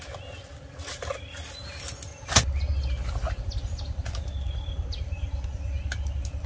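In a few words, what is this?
bird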